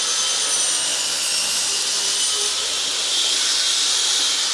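Craftsman table saw running steadily, its blade cutting a slot across a glued-up scrap hardwood board as the board is fed through on a sled. Steady whine, a little louder in the last second or so.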